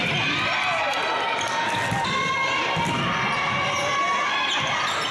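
Indoor court game in a large convention hall: many voices calling and shouting over one another, with repeated ball thumps on the floor.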